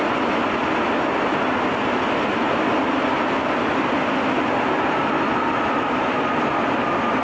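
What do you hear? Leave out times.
Sapporo Municipal Subway Namboku Line 5000 series rubber-tyred train running between stations, heard from inside the car.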